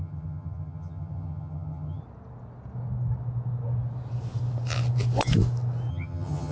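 A golf driver strikes a teed ball on a tee shot, one sharp crack about five seconds in, over a steady low hum.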